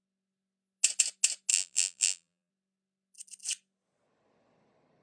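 A run of six sharp clicks, about four a second, then three quicker, fainter clicks, over a faint steady hum. About four seconds in, the clicks and hum give way to a low steady room noise.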